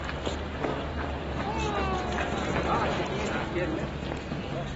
Soundscapes > Urban
Cardiff - Into The Castle Grounds
fieldrecording, City, urban, Cardiff, Citycentre